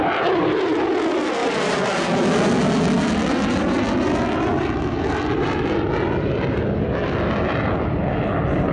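F-35A Lightning II's single Pratt & Whitney F135 jet engine running loud in afterburner as the fighter banks past. The roar sweeps and phases as the jet moves across the sky.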